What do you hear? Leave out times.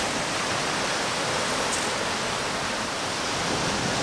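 Heavy sea surf breaking and foaming over shore rocks.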